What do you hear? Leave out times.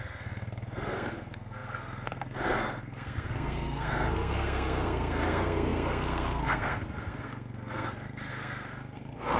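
Suzuki GS 150SE's single-cylinder four-stroke engine pulling hard up a steep rocky climb, its pitch rising and falling as the throttle works. Tyres and chassis clatter over loose stones, with repeated short knocks.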